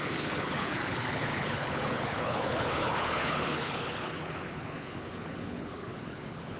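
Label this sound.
road traffic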